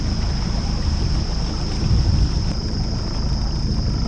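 Small fishing boat under way on a creek: a steady low motor-and-water rumble with no change in pace, under a constant high-pitched drone of insects.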